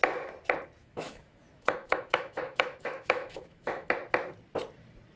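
Chef's knife dicing melon on a wooden cutting board: a run of sharp chopping knocks as the blade cuts through the flesh and hits the board, slower for the first second or so, then about four cuts a second.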